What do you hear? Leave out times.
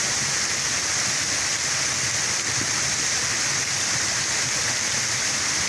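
Heavy rain pouring onto wet, puddled ground: a dense, steady hiss of countless splashing drops.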